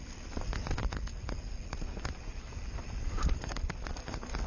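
Giant Stance 1 mountain bike rattling over a rocky dirt singletrack on a descent, with a quick, irregular run of clicks and knocks from the tyres and frame striking stones and ruts. A low wind rumble on the microphone runs underneath.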